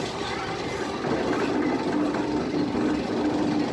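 Mine-cart-style roller coaster car running up an incline on its track: a steady rumble, with a short tone repeating in the second half.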